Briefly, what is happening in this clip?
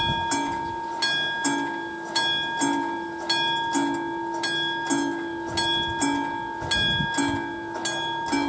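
Level-crossing warning bell (a classic electric striker bell) ringing with steady, regular strokes while the crossing is closed for an approaching train.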